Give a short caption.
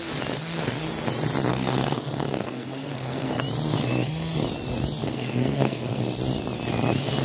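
Husqvarna 520iRX cordless trimmer's electric motor running forward with a freshly fitted line trimmer head, the line whipping through grass.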